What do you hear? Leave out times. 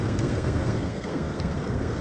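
Steady wind rush on the microphone of a moving motorcycle, with its engine running underneath. A few faint ticks stand out now and then.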